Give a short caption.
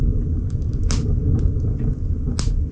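Wood fire crackling in a small wood-burning stove.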